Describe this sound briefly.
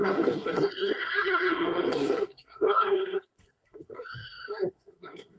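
Horses whinnying on a film soundtrack: several neighs in quick succession, each a wavering, shaking cry, with short gaps between them.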